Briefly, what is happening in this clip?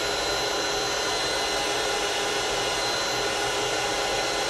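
Craft embossing heat tool blowing steadily, a constant rushing noise with a faint steady whine from its fan, as it dries freshly sprayed ink on a CD.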